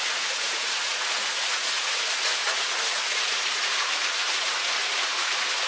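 Steady rush and splash of water falling into a koi pond beneath a rockery.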